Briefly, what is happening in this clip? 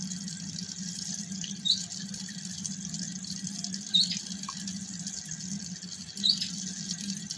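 Steady low hum with a faint hiss, as of reef-aquarium pumps running, broken by short high-pitched chirps.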